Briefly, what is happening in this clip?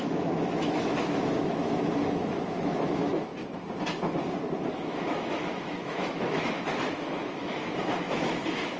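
Running sound heard inside the motor car of a JR Kyushu 303 series electric train with a Hitachi VVVF inverter: steady rolling noise and traction hum with repeated clicks of the wheels over rail joints.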